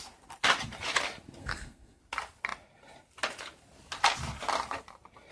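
A stack of cardboard coin-holder cards with plastic capsule blisters being handled and leafed through, giving irregular rustles and light knocks of card and plastic.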